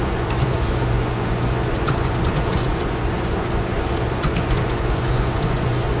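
Typing on a thin computer keyboard: faint, irregular key clicks over a steady low hum.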